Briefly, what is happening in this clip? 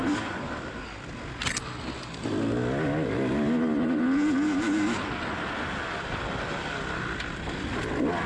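Dirt bike engine under constant throttle changes, its pitch rising and falling as it revs up and down, with occasional sharp knocks.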